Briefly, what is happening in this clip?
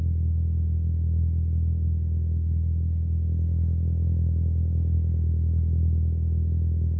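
2020 Subaru Outback 2.5i's flat-four engine idling through a Nameless 5-inch muffler-delete exhaust after a cold start.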